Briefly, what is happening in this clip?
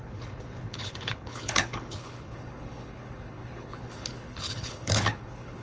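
Paper being handled and rubbed by hand while a pocket is pressed down: a few short scratchy rustles.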